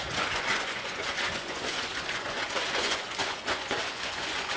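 Aluminum foil crinkling and rustling softly as hands fold it up into a packet around a meat roast, with many small crackles.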